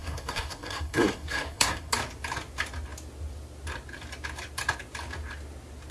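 Light, irregular clicking and ticking of a small screwdriver being turned by hand to undo small screws, over a low steady hum.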